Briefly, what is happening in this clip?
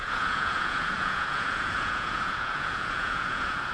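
Wind noise rushing over a skier's action camera in its case, mixed with skis sliding on snow during a downhill run.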